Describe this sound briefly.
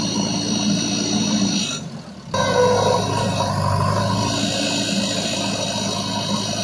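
JCB backhoe loader's diesel engine running steadily under load as the machine digs and lifts a bucket of soil.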